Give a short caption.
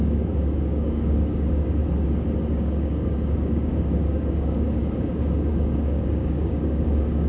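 Cabin noise of a jet airliner in flight: the engines and the airflow make a loud, steady, deep rumble with faint even hums above it.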